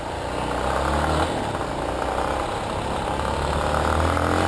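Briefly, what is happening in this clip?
Yamaha XTZ 250 Lander's single-cylinder engine running on the move, with wind and road noise on the helmet camera.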